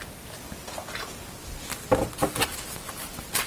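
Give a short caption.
A deck of oracle cards shuffled by hand.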